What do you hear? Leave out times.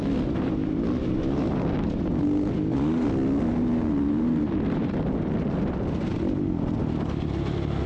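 KTM 500 EXC single-cylinder four-stroke dirt bike engine running hard at racing speed, its pitch rising and falling with gear changes and throttle.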